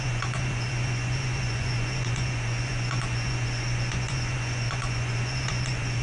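Computer mouse clicks, about six spread through, each a quick double tick of the button going down and coming up, over a faint steady low hum.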